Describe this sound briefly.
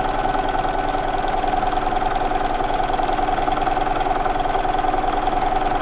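Bernina domestic sewing machine running steadily during free-motion quilting, its needle stitching continuously through the quilt layers.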